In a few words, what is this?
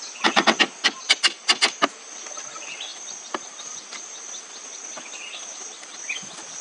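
hatchet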